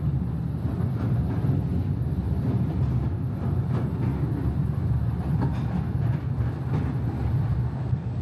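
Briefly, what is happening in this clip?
Mail Rail ride train running steadily on its narrow-gauge underground track: a continuous low rumble of wheels on rail, with a few sharp clicks scattered through it.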